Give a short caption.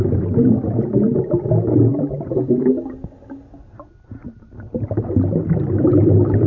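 A snorkeler breathing through a snorkel, heard through the water by the underwater camera.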